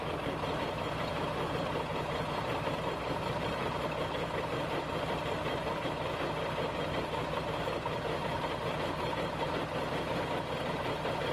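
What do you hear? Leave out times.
Diesel engine of a TU2 narrow-gauge locomotive running steadily.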